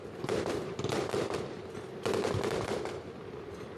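Fireworks bursting: a run of sharp bangs and crackles, clustered about a second in and again just past two seconds, then dying down near the end.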